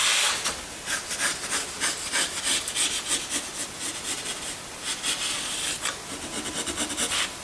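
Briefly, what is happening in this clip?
Pencil drawing on paper laid on a wooden bench: a faint, steady run of small scratching strokes, with a few louder, longer strokes spread through.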